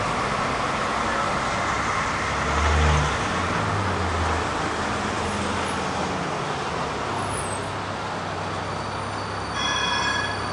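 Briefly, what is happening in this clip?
Street traffic noise: cars and trams running along a city street.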